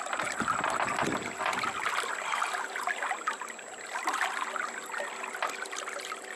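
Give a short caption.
Water sloshing and splashing at a boat's side as a large snook is held in the water to revive it before release, with many small, irregular splashes.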